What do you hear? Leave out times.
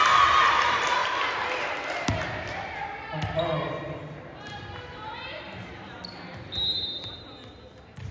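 Gym sounds of a volleyball rally.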